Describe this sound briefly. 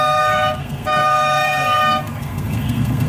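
Car horns held in long, steady blasts that cut out briefly a few times, with a siren wailing up and down over them. Engines rumble low underneath.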